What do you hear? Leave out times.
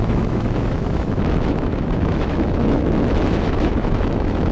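Onboard sound of a Formula Monza 875 single-seater's small racing engine running hard at speed, mixed with wind buffeting on the microphone.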